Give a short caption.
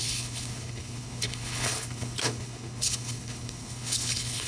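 Cut corrugated cardboard pieces sliding and scraping softly on a tabletop as they are pushed into a row.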